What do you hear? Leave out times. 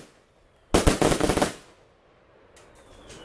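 Fireworks going off.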